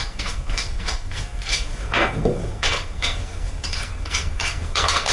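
Small tools and fittings being handled on a plywood workbench: a run of short clicks and knocks, strongest about two seconds in and again near the end.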